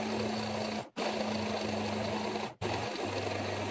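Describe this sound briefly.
Electric mini chopper grinding whole hazelnuts into a coarse meal.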